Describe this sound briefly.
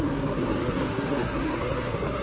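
Heavy diesel tractor-trailer engine running as the loaded container truck pulls slowly away, a steady low rumble.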